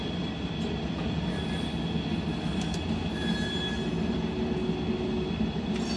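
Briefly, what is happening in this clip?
Freight train of tank cars and covered hopper cars rolling past: a steady rumble of steel wheels on rail.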